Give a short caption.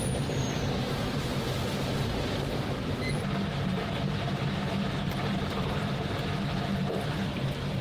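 Battered whole chickens deep-frying in a vat of hot oil: a steady, continuous sizzle and bubbling over a low, steady hum.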